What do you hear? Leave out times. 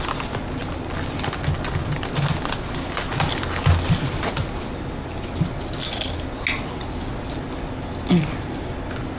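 Eating sounds.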